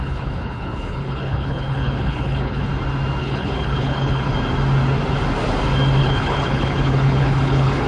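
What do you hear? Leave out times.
Light rail train running with a steady low hum and a faint high whine, growing gradually louder.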